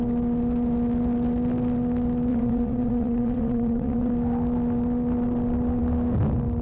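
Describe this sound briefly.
Steady electrical buzz with overtones on the dash-camera audio, over a continuous low rumble of highway traffic and idling cars.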